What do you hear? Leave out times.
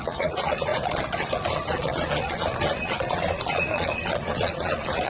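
The hooves of a team of draft horses clopping on an asphalt road as the horses walk past in line, with the chains linking them rattling. It is a dense, steady clatter of many overlapping hoof strikes.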